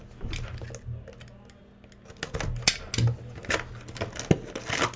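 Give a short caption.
Foil wrapper of a hockey card pack crinkling as it is handled and torn open by hand.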